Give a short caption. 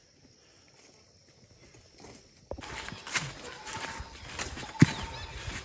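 Footsteps crunching on dry fallen leaves, with a bird repeating a short note over and over in the background.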